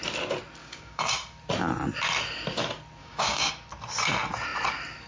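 Small 3D-printed plastic pieces clicking and clacking as they are set down and fitted onto a printed toy house: half a dozen light, separate taps.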